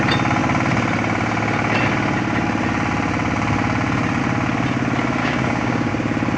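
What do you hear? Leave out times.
Engine of a homemade 4x4 ledok plantation truck on a PS100 chassis, running steadily as the truck climbs over a dirt mound in a capability test, slowly fading as it moves away.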